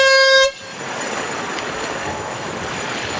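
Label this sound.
air horn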